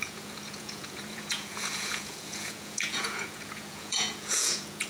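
Close-up eating sounds of someone eating mussels with ramen: quiet chewing, with short wet mouth smacks about one and a half and three seconds in, and two louder ones near the end. A faint steady low hum runs underneath.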